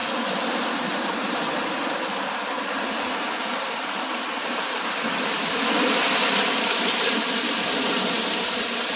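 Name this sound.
sea waves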